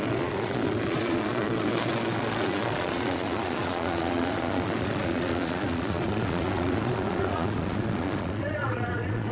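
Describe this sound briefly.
A field of dirt-track Modified race cars with V8 engines running at racing speed around the oval. Their engines blend into one loud, steady sound that holds without a break.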